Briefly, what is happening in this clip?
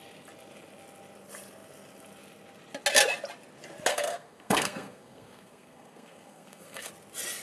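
Scattered clinks and knocks of a stainless steel ladle and jug against stainless steel saucepans, with a wooden spoon stirring chunky tomato sauce, over a faint steady hiss.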